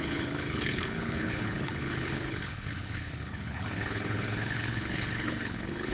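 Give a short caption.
Can-Am Outlander ATV's V-twin engine pulling along a muddy trail, revving up and easing off again and again, with clatter and scraping from the machine over rough ground.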